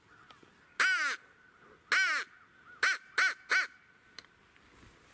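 Hand-blown crow call giving five caws: two drawn-out caws about a second apart, then three short caws in quick succession.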